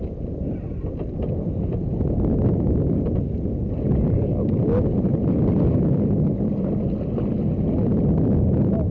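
Heavy wind rumble on the microphone, with water splashing at the boat's side as a shark is handled alongside the hull.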